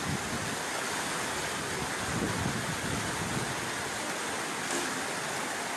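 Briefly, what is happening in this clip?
Floodwater rushing in a torrent down a narrow lane: a loud, steady rush of water.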